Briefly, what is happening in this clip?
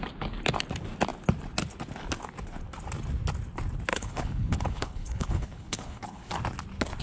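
Hooves of a chestnut Morgan horse walking on a gravel lane as he is led in hand.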